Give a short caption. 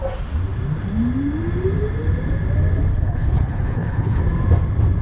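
Electric tram pulling away.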